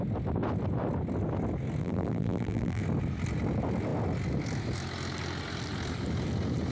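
Swaraj 843 XM tractor's three-cylinder diesel engine running steadily under load, heard close up, while it pulls a tine cultivator through dry soil.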